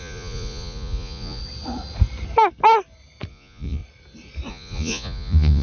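Two short, excited squeals from a young child, each rising then falling in pitch, a little before halfway, over a faint high hiss and light scuffs.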